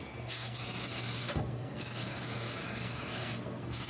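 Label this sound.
steam iron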